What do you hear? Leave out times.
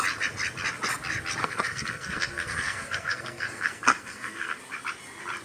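A flock of domestic ducks quacking and chattering without pause, a dense run of short calls with a few louder single quacks standing out.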